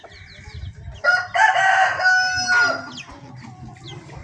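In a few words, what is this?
rooster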